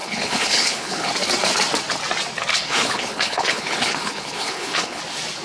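Mother macaque eating a ripe mango: a few short wet smacks and clicks from biting and chewing the soft flesh, over a steady faint hiss.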